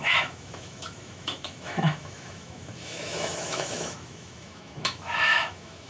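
Mouth sounds of people eating sliced raw lemons: a few short wet smacks and slurps. There is a longer hiss about three and a half seconds in, and a sharp smack near the end.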